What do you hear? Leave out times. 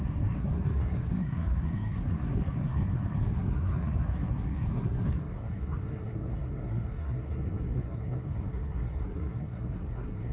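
Steady low rumble of tyre and engine noise inside a car cruising on a highway.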